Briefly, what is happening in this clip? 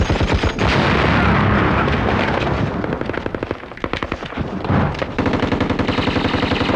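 Heavy automatic gunfire from a film's battle soundtrack: machine guns firing in rapid, nearly unbroken bursts, with a few brief lulls.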